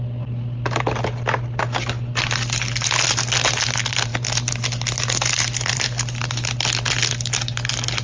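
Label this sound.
foil wrapper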